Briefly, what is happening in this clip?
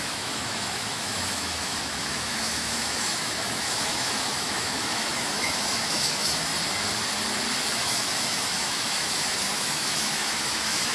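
Steady hiss of traffic driving on rain-wet streets, tyres swishing through water, with no single loud event.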